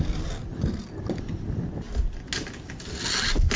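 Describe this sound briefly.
A knife slicing across nylon window screening: a few light clicks.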